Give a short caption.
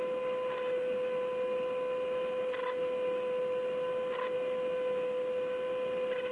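Router table running with a 1/8-inch roundover bit: a steady high motor whine while a small wooden knob's edges are rounded over against the bit, with a few faint brief cutting sounds now and then.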